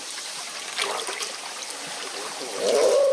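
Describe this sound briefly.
Stream water trickling steadily, with a few small clicks.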